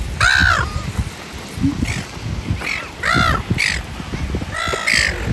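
Silver gulls calling repeatedly: about half a dozen short calls over a few seconds, the loudest about half a second in.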